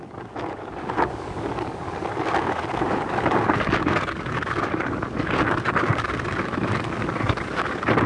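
Wind buffeting the microphone over the rush of rough sea breaking and foaming along a cargo ship's hull, swelling and easing as the waves pass.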